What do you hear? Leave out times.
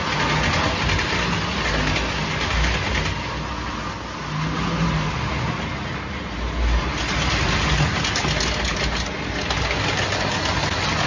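Lionel O gauge model train running on three-rail track: a steady electric-motor whir and wheel noise.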